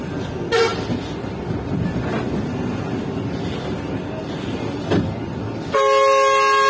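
Coach cabin noise: steady engine and road rumble with two short sharp knocks. Then, about five and a half seconds in, a very loud air horn starts suddenly and holds, sounding a steady chord of several notes.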